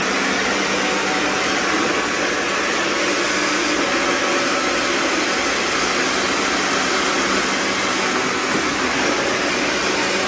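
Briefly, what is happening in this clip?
Two robot vacuums, a Roborock S4 and an iRobot Roomba 655, running as they sweep a tile floor: a steady whirring noise of suction fans and brushes.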